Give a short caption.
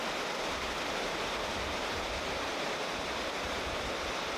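Small sea waves washing steadily onto a rocky shore, a constant surf hiss, with irregular low rumbles of wind on the microphone.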